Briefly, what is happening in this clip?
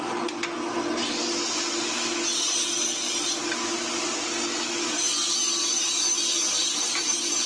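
Pillar drill press running steadily, its bit cutting holes in metal workpieces with a continuous scraping grind over the motor's hum.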